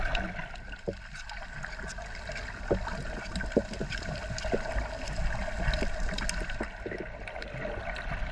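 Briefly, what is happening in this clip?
Water gurgling and crackling with scattered clicks over a steady hum, as picked up by a camera in the sea while snorkeling.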